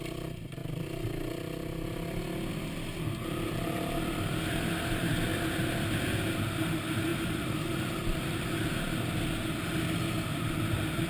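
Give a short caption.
Yamaha WR250 dirt bike engine running under way at steady trail speed, recorded from the bike itself.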